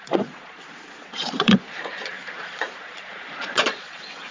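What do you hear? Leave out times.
Irregular clicks, knocks and clatter of camping gear being handled and packed: a portable gas stove and its plastic carry case, with a few heavier thumps and crunching steps on loose stones.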